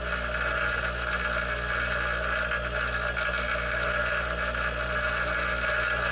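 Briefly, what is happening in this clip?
Delta ShopMaster bench grinder running steadily.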